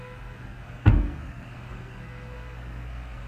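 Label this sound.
hum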